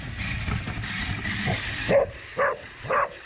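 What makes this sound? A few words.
dog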